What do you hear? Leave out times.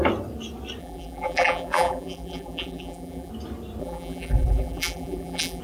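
A glass soju bottle and a shot glass set down on a table: a loud knock with a short ring.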